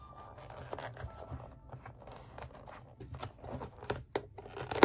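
Old leather pistol holster for a Type 14 Nambu being handled: the stiff leather flap and strap rustle and scrape under the fingers, with scattered small clicks and a sharper click near the end.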